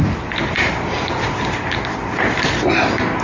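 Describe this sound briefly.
Metal door-lock latch being pushed and seated into the bored hole in the edge of a wooden door: a few scattered clicks and knocks.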